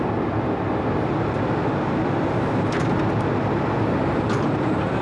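Tracked log loader's diesel engine running steadily as its grapple swings and sets a log block onto a stack, with a couple of faint knocks.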